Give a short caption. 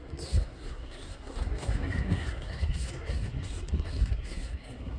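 Radio-controlled scale crawler truck climbing over rocks: a faint high electric motor and gear whine, with many small clicks and scrapes from its tyres and chassis on the stone.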